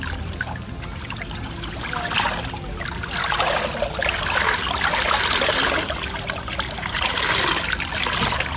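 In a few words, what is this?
pool water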